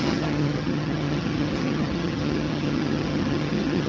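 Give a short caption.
Steady mechanical hum of a Lely robotic milking box and its machinery.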